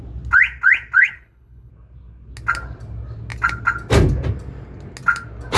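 Aftermarket car alarm siren giving short confirmation chirps as the key-fob remote locks and unlocks the van: three quick rising chirps about half a second in, then single and paired chirps, each followed by a sharp clunk of the central-locking door actuators.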